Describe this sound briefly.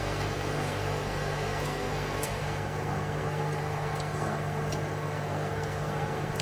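Samsung microwave oven running: a steady low hum with a few light clicks of a metal fork against a plastic food tray.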